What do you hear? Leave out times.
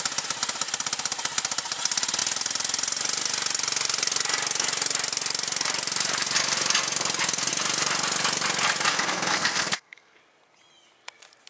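Scattered metal clicks and knocks as a trailer coupler is worked onto a hitch ball.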